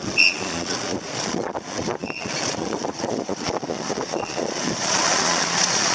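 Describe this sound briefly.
Self-Defense Force heavy military trucks driving past one after another, engines and tyres running steadily.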